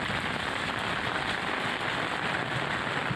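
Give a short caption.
Heavy monsoon rain pouring down, a dense, steady hiss of drops hitting wet ground.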